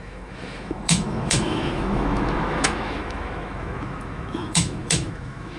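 Sharp metallic clicks from hand tools on wheel hub bolts: a close pair of clicks about half a second in and another near the end, with faint handling noise between.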